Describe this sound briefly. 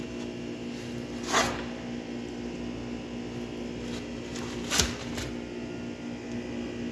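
A steady, slightly pulsing electrical hum runs under four short knocks and clicks, the sounds of lizard carcasses being handled on a metal tray.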